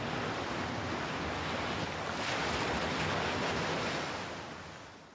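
Ocean surf washing on a shore. The wash swells to its loudest about two to three seconds in, then fades out.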